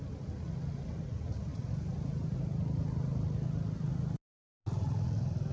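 Steady low engine rumble, broken by a half-second gap of silence about four seconds in.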